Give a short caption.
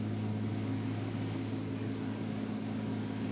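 Amity class pilot boat under way at speed: its engines give a steady low drone over the rush of the churning wake and wind.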